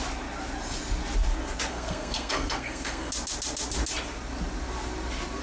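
Gas range's spark igniter clicking, about seven quick clicks in under a second, as the burner knob is turned to light the burner under the skillet. A dull thump comes a couple of seconds earlier.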